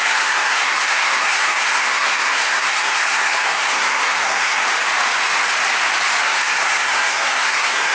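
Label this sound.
audience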